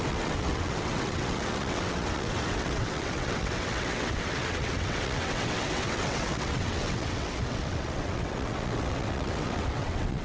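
Ocean surf breaking steadily, with wind buffeting the microphone; a little stronger about halfway through.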